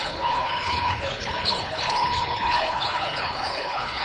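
Basketball gym during play: sneakers squeaking on the hardwood and a ball bouncing, over crowd chatter. Loud crowd cheering dies away at the start.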